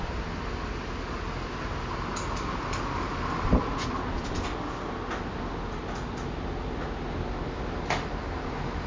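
Steady background hum with scattered light clicks and one louder knock about three and a half seconds in, from hand work on a bare metal vehicle chassis during disassembly.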